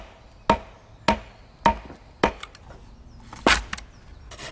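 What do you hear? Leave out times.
Hand tools working wood.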